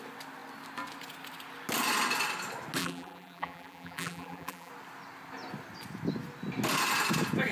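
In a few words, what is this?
basketball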